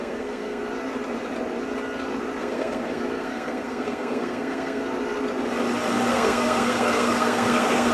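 Electric stand mixer running on a slow speed, its motor giving a steady hum with a whine as the beater stirs a wet mix in a stainless steel bowl. It grows louder about two-thirds of the way through.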